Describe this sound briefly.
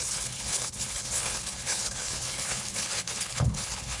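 A plastic rice paddle stirring rice in a glass bowl.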